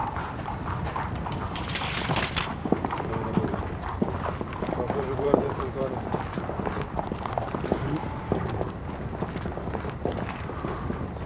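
Horses' hooves clip-clopping at a walk on stone paving: irregular knocks from several hooves, with a brief hiss about one and a half seconds in.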